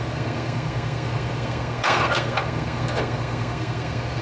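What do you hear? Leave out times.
Scattered metal clinks and clanks of a hood-pin stud, nut and wrench against the truck's sheet-metal radiator support as the pin is fitted.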